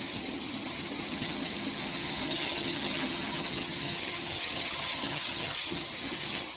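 Snowboard scraping and chattering over hard, wind-crusted snow during a descent: a continuous rough rumbling hiss that eases slightly near the end.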